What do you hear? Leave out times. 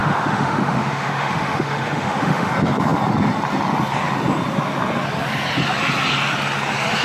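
Propeller aircraft's piston engine droning steadily.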